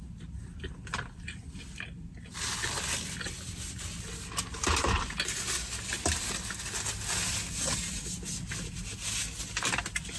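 A paper sandwich wrapper being crumpled and rustled in the hands. There is a sharp knock about four and a half seconds in, the loudest sound, and smaller knocks shortly after and near the end.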